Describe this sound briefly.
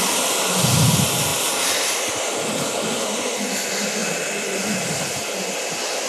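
Hair dryer switched on and blowing steadily, drying a client's hair.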